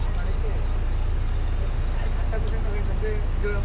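Steady low rumble of a moving vehicle and road traffic, with voices talking faintly over it.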